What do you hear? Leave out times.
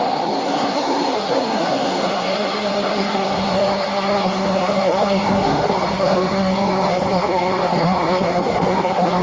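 Freight train passing, its wheels running on the rails at a steady level.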